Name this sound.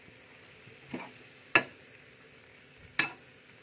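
stir-frying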